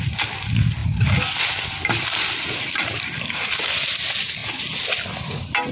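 A short-handled digging tool chopping and scraping into dry soil and grass roots, with a few sharp strikes among steady crackly scraping and rustling.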